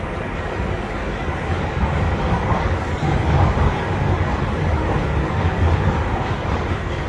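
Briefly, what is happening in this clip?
London Underground Northern line 1995-stock train running at speed through a tube tunnel, heard from inside the carriage: a steady rumble of wheels on rail with some clickety-clack.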